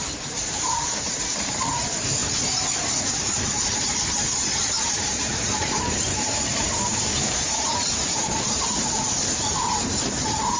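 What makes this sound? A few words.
bat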